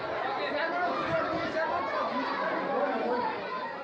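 Crowd of adults and schoolchildren chattering all at once, many overlapping voices at a steady, loud level.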